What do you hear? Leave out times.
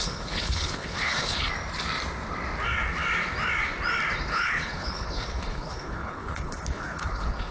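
Outdoor birdsong.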